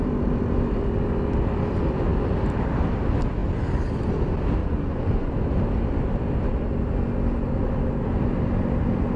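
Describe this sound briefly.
Motorcycle engine running at steady riding speed, with road and wind rumble.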